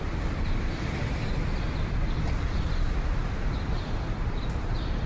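Steady rushing whir of a running pedestal fan, with a few faint small rustles and clicks from a backpack being searched.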